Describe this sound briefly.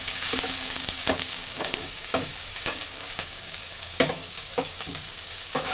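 Chopped onion and garlic sizzling in hot oil in a non-stick kadhai. A steel spatula scrapes and taps against the pan as it stirs.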